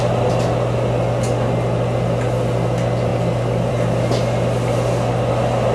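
Rheem hydronic forced-air heating system coming on after a call for heat, running with a steady low hum and a few faint ticks.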